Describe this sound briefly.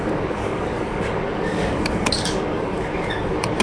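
Small cage birds chirping in short, high calls.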